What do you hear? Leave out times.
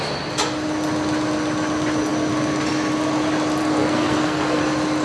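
Van assembly-plant ambience: a steady machinery hum and whir.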